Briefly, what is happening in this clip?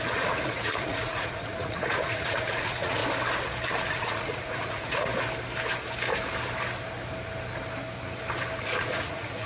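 Swimmer's arm strokes and kicks splashing in a swimming pool, with water lapping.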